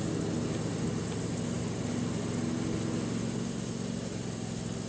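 A steady mechanical hum, like a motor running, with an even background hiss; the hum fades somewhat in the last second or so.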